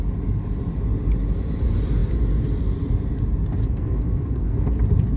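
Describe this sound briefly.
Steady low rumble of road and engine noise inside the cabin of a Toyota Yaris being driven along, with the engine itself very quiet.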